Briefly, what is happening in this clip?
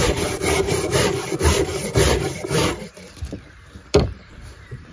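Steel wire brush scrubbed rapidly back and forth over a rusty hedge-shear blade resting on a wooden plank, scraping off the rust.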